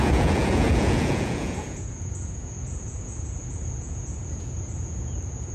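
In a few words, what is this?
surf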